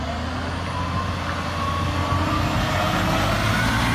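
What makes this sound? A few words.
diesel truck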